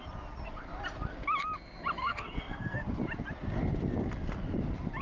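Dog yipping and whining in excitement: a handful of short, high, bending yelps, loudest about a second in and again near the end, over a low rumble in the second half.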